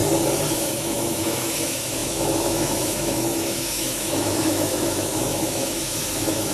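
Single-disc floor polishing machine running steadily on polished concrete, buffing the floor after a densifier coat: a constant motor hum under the hiss of the spinning pad.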